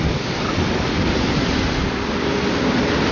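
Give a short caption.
Steady wind buffeting the microphone, with sea surf washing in the background.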